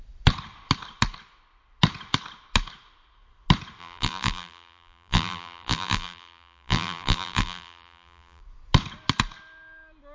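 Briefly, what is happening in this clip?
Revolver shots in timed fire.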